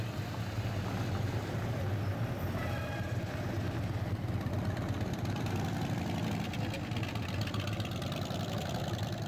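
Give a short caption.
Several Harley-Davidson V-twin motorcycle engines running at low revs as the bikes ride off slowly, a loud, steady low engine sound.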